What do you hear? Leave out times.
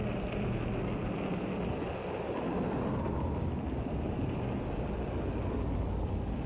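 Wind buffeting the microphone over the low rumble of a fat-tire e-bike's tyres rolling on rough, cracked pavement as the bike slows.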